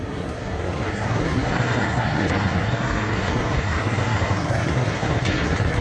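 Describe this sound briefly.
A cleaver chopping roast duck on a thick wooden chopping board: about a dozen sharp chops.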